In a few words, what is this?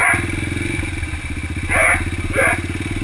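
dirt bike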